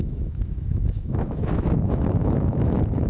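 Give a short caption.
Wind buffeting the camera microphone: a loud, steady low rumble throughout.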